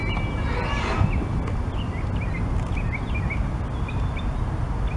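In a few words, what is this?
train horn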